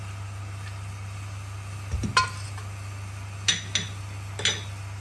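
Steel ladle clinking against a metal karahi holding melted desi ghee: a handful of sharp metallic clinks from about two seconds in, over a steady low hum.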